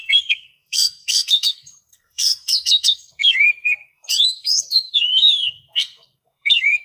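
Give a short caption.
Young oriental magpie-robin singing loudly and without let-up.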